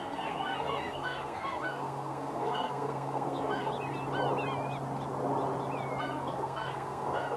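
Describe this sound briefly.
A large flock of migratory birds calling all at once: a dense, unbroken chorus of short, overlapping rising-and-falling calls. A steady low hum comes and goes underneath.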